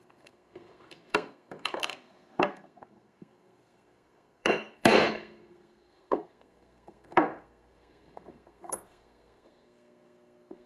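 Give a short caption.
Hammer striking steel number punches into mahogany, about ten sharp taps spread out singly and in pairs.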